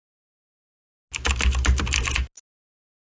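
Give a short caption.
Computer keyboard typing: three runs of quick key clicks.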